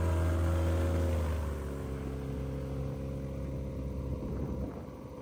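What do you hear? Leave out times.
Viking 130 aircraft engine and propeller running on a Zenith 750 as it taxis.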